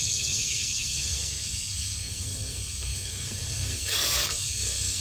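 A short, sharp breath out by a person about four seconds in, over a quiet background of steady low rumble and high hiss.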